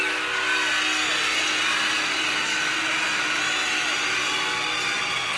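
Hockey goal horn sounding a loud, steady chord, with a dense rushing noise behind it. It comes in abruptly and holds at an even level.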